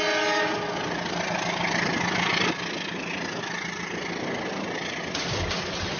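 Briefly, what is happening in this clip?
Toy trains running on plastic track with a steady whir.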